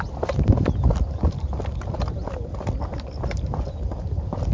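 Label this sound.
footsteps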